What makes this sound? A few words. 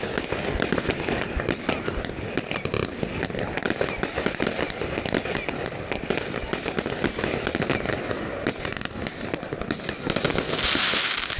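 fireworks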